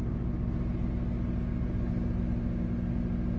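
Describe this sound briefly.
Vehicle engine idling steadily, a low even hum heard from inside the cab.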